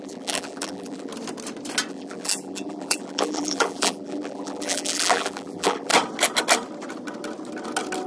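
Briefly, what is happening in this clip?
Irregular clanks, knocks and scrapes of metal gear being handled around a small crawler bulldozer and its steel sled sheet, with a faint steady hum underneath.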